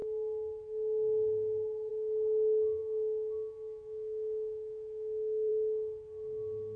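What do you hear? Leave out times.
Crystal singing bowl sung by a mallet circling its rim: one steady, nearly pure tone that swells and ebbs in slow waves.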